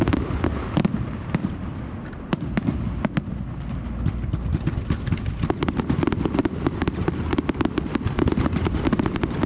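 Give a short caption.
Fireworks show: aerial shells bursting overhead in quick succession, a dense unbroken run of bangs and crackles.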